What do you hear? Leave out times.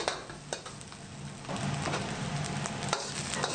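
Egg fried rice sizzling in a black steel wok over a high gas flame, the metal wok ladle scraping and knocking against the wok as the rice is stirred and tossed.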